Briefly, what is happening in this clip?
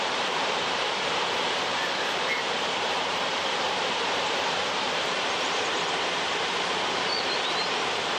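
Waterfall rushing steadily.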